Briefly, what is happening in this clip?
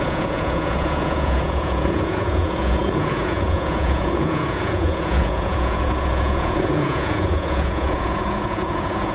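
Aprilia RSV 1000 R's 60° V-twin engine running at low revs as the bike rolls at low speed, its low rumble swelling and easing.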